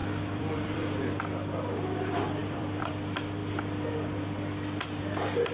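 Steady low electrical or ventilation hum, with several short sharp clicks scattered through it.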